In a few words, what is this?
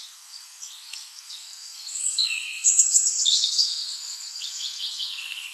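songbird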